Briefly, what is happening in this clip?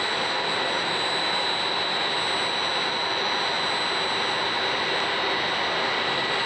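Trenitalia E.464 electric locomotive moving slowly past, its cooling fans blowing steadily under several high, steady electrical whines from its traction equipment.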